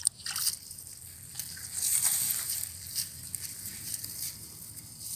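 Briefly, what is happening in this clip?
Common raven pecking at thin ice on a puddle.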